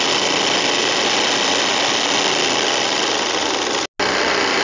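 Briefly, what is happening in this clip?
Embroidery sewing machine running steadily, stitching thread into fabric held in a hoop.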